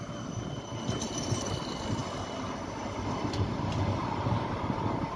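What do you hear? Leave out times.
West Midlands Metro CAF Urbos 3 tram passing close by at low speed: a steady rumble of wheels on rail with a thin high whine coming and going.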